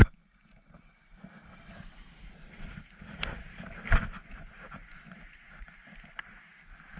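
A brief loud rubbing against the camera at the start, then skis sliding and scraping through chopped-up snow as a soft, even hiss, with a couple of sharper knocks around three and a half seconds in.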